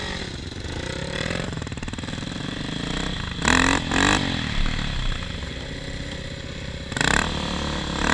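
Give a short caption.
A small engine running and revving up and down repeatedly. It is broken by several loud clattering jolts.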